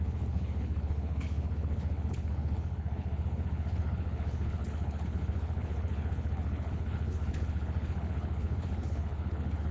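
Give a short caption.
Golf cart's small engine running steadily at an even speed, heard close up from the back of the moving cart. A few light clicks and rattles come through over it.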